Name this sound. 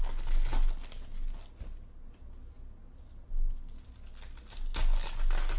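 card pack wrapper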